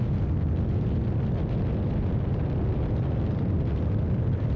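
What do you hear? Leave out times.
Honda X-ADV 750 parallel-twin motorcycle cruising at highway speed: a steady low engine drone under heavy wind rush buffeting the microphone.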